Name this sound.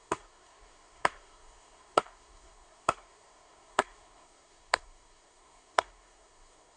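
axe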